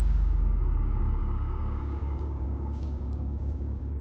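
A deep, loud rumble that swells sharply just after the start and then eases back to a steady low drone.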